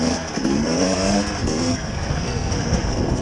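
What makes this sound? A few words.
motorcycle engine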